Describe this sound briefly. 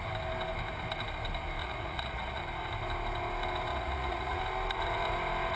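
Ferrari 458 Challenge's naturally aspirated 4.5-litre V8 heard from inside the cabin, running hard on track. Its pitch climbs and drops several times as it is driven through the gears.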